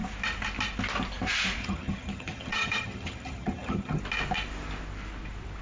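Oiled hands patting and pressing thin msemen dough flat in a glazed clay dish: soft repeated slaps and squishes with a few light clicks, the sharpest a little under two and a half seconds in.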